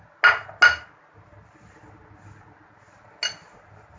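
Steel spoon clinking against dishes: two sharp clinks close together in the first second, then one more about three and a half seconds in.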